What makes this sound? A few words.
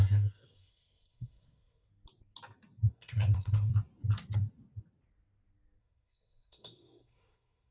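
keyboard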